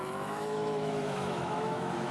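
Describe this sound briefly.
A pack of vintage modified race cars running laps together, several engines at once, their pitch repeatedly rising and falling as the cars accelerate out of the turns and ease off into them.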